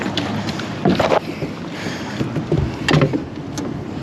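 Knocks on a small boat's hull and deck as a caught bass is swung aboard: a quick cluster about a second in, and one more about two seconds later.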